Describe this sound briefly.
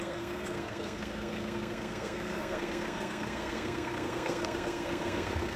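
A vehicle engine idling steadily, a constant low hum, with faint voices in the background.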